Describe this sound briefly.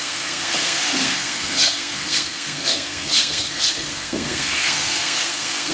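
Vegetables and noodles sizzling in a wok over a high flame, with a metal spatula scraping and clacking against the pan again and again as they are stir-fried.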